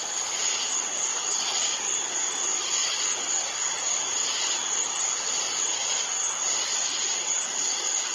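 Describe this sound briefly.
Steady outdoor night ambience: a constant high, shrill pulsing tone over an even hiss.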